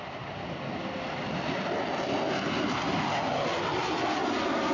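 Jet noise from the twin AL-41F1S turbofans of a Sukhoi Su-35 flying low past with its landing gear down, growing steadily louder as it approaches.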